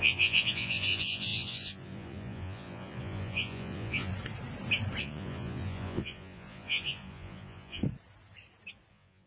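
Caged songbird singing: a fast run of notes climbing in pitch for about two seconds, then short separate chirps, over a low steady background rumble.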